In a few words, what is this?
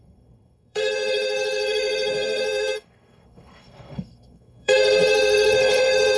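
phone ringtone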